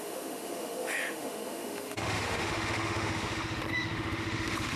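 Low hiss with a short breathy sound about a second in, then an abrupt change about two seconds in to a vehicle engine idling with an even low pulse.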